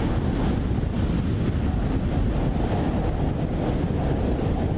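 Heavy wind buffeting the camera microphone on an electric sportbike riding at highway speed, a steady loud rush of noise heaviest in the low end.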